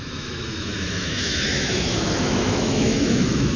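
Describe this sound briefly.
A jet flying past.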